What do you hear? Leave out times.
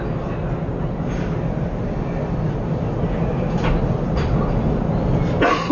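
Steady low hum inside the cab of a JR West 521 series electric train standing at a station platform.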